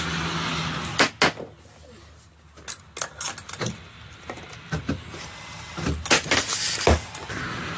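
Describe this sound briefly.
Scattered knocks and clatter of a large sheet of board being handled and footsteps on a board floor, with tools on a carpenter's tool belt jangling.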